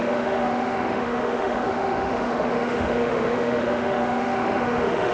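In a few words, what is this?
machine hum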